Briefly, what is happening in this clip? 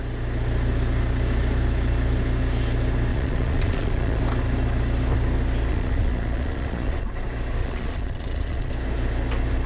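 A sailboat's auxiliary engine drones steadily while the boat motors along in calm water.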